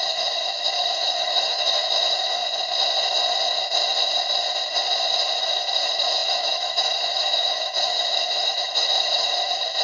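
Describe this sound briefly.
Two model steam engines running on compressed air, both exhausting through a brass chuff pot with its chuffing assembly fitted. It makes a very loud, steady, harsh hiss of rapid exhaust chuffs.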